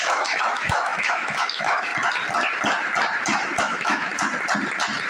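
A group of people applauding: many hands clapping at once, a dense, uneven patter of claps.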